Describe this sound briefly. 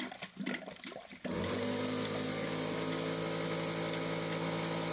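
Sludgy heating-circuit water gushing and splashing from a drain hose into a toilet bowl during a heating-system sludge flush.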